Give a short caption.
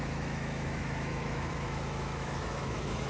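Husqvarna riding lawn tractor's engine idling steadily.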